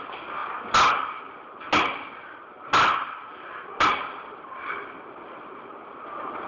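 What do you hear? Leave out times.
Sharp thuds of blows struck against a wall.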